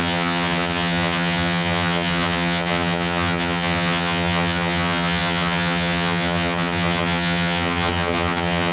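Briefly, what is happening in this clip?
Small waterfall and its white-water rapids rushing into a pool, a steady, unbroken noise of falling water close by.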